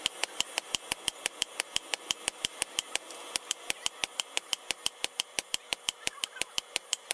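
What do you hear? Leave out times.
A steady loud machine noise.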